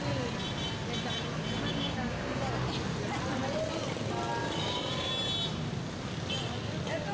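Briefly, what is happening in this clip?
Heavy city street traffic: a steady din of car, motorcycle and jeepney engines.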